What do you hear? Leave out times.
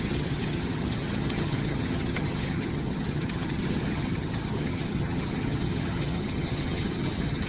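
A pile of nylon snow pants and jackets burning: a steady rush of flames with faint crackling, under a low rumble of wind on the microphone.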